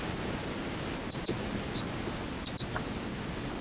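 A computer mouse being clicked in two quick double-clicks, with a fainter single click between them; the room is otherwise quiet.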